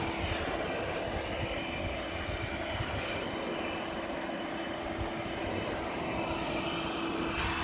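Milwaukee cordless blower running steadily, a rushing of air with a constant high whine, as it blows rinse water out of an RV rooftop air conditioner's condenser coils.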